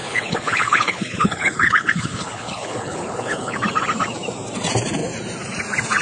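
Backyard poultry flock calling, in quick runs of short chattering notes, with a few knocks about five seconds in and near the end.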